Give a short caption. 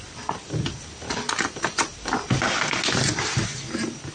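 A sheet of paper rustling and crinkling as it is folded and creased by hand, in irregular bursts of soft crackles and sharp clicks with short pauses.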